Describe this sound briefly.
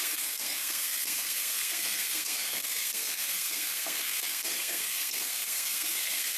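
Chopped green vegetables frying in a steel kadhai on a gas stove, stirred with a steel spatula: a steady frying hiss with repeated scrapes and taps of the spatula on the pan.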